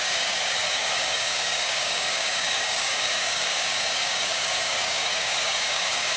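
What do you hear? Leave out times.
Handheld hair dryer running steadily.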